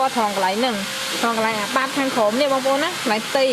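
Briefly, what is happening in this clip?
A man talking steadily, over a constant rushing hiss in the background.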